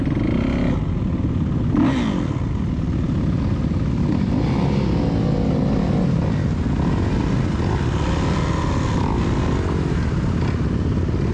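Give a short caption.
Dirt bike engine revving up and down as it is ridden.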